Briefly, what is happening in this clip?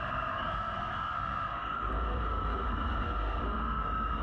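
Onboard sound of a 410 sprint car's V8 engine running hard at race pace around a dirt oval, loud and continuous.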